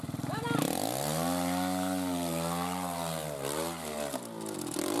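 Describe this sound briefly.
Trials motorcycle engine revving as the bike climbs a steep rocky slope.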